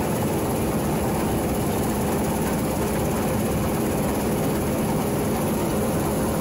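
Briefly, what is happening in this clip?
Heavy diesel farm machinery running loudly and steadily. In the first shot a steady high whine sits over a low engine hum.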